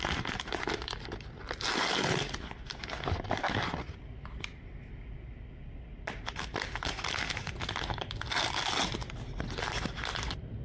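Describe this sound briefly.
Shiny plastic wrapper of an L.O.L. Surprise Mini Sweets blind pack crinkling and tearing as it is opened by hand.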